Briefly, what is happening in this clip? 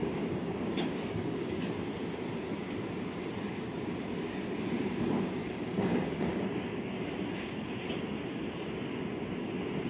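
Metro train running through a tunnel, heard from inside the passenger car: a steady rumble of wheels and running gear with occasional knocks over the rails.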